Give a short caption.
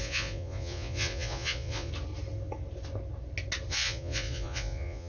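Cooked lobster shells clicking, knocking and scraping against a nonstick frying pan as the pieces are set down and arranged. The clicks come irregularly.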